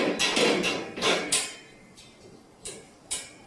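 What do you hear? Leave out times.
A metal wire cage door and its sliding bolt latch rattle and clank as a cat paws and pulls at the latch.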